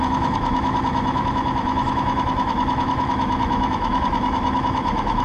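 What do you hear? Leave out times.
Boat's outboard motor running steadily, with a fine even pulse.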